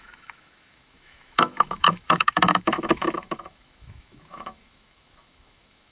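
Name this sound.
boat deck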